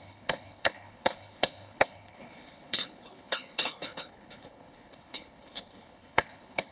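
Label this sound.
knife on wood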